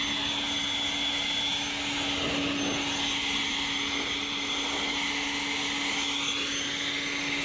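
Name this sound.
leaf blower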